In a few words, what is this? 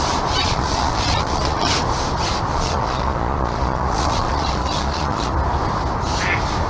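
animal call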